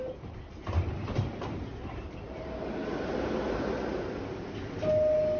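New York City subway car door chime: the last low note of a two-note descending chime fades, then a couple of knocks about half a second in and the steady rumble and hiss of the car. Near the end the high first note of the next chime sounds.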